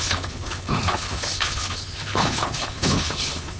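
Paper rustling as sheets of notes are handled and turned: about half a dozen short rustles and scrapes, over a steady low hum.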